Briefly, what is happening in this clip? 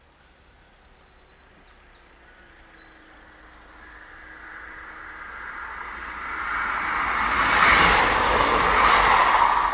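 A two-car diesel multiple unit passing through the station at speed.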